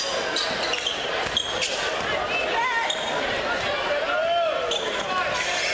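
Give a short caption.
A basketball being dribbled on a hardwood gym floor, a run of repeated bounces, while the crowd talks and calls out.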